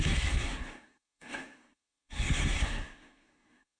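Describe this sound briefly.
A man breathing close to the microphone.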